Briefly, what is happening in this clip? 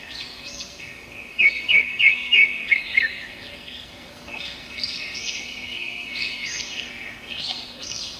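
A flock of birds calling.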